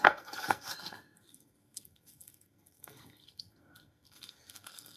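Sharp crackling clicks as a piece of crisp fried chicken (karaage) is picked out of a ceramic bowl, then softer crunching and chewing as it is bitten and eaten.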